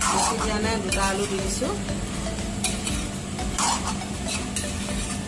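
A steel spoon scraping and stirring chopped ash gourd and potato in a pan of hot oil and masala, about one stroke a second, with a light sizzle of frying underneath.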